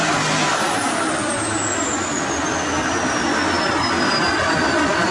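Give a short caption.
Main battle tank's engine running loud and steady as it works through deep mud.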